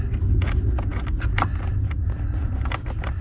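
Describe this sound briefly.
Small scattered clicks and scrapes from a hand turning off the loose mounting nuts of a car's accelerator pedal assembly, over a steady low rumble.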